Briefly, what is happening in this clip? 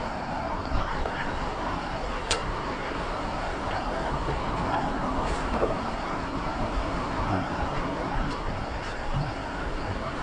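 A heavy machine's engine running steadily, with a few sharp clinks and knocks as a lifting strap and hook are rigged around a car engine.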